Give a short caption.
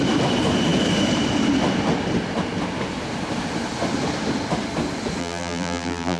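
8100-class DART electric multiple unit passing close by, its wheels clattering over the rail joints of jointed track.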